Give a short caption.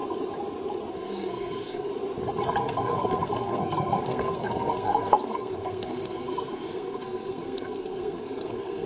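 Scuba diver breathing through a regulator, heard underwater.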